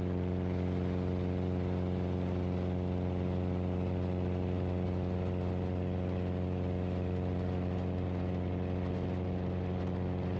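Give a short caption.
Cessna 210D's six-cylinder Continental engine and propeller running on the ground.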